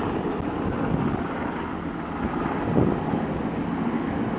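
Steady low rumble of wind buffeting the microphone, with no clear beat or pitch.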